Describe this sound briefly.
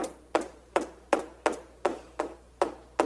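Small hammer tapping: a run of light, quick taps.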